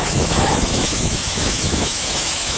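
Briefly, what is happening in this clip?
Pressure washer's high-pressure jet spraying onto a truck's painted steel side box and tyre: a steady, loud hiss of water spray.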